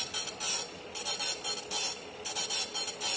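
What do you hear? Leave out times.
Motor-driven polishing wheel on a tool-post attachment working the face of a steel dome valve as it turns on a horizontal boring machine, a hissing grind over the machine's running.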